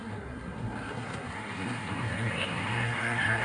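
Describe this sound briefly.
HO scale model trains running: small wheels rolling on the rails with a steady mechanical noise.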